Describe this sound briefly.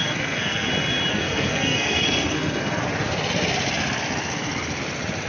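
Road traffic.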